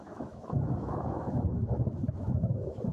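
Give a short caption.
Thunder.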